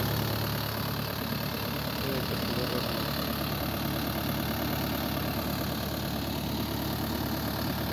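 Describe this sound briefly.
The four-cylinder diesel engine of an XCMG XE55DA mini excavator idling steadily with its engine cover open.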